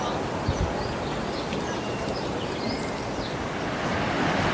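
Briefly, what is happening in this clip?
Outdoor seaside ambience: small birds chirping over a steady wash of background noise.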